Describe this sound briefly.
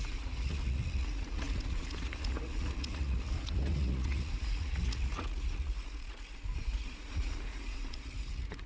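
2013 Tallboy LTc full-suspension mountain bike descending a rocky dirt trail at speed: wind rushes over the microphone while the tyres roll over dirt and rock, with many short clicks and knocks from the bike going over rocks.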